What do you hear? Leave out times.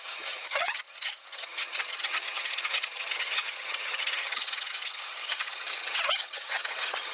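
Hands and tools working a plastic windscreen onto its metal mounting bracket: a steady clatter of small knocks, scrapes and rustles, with a few sharper knocks along the way.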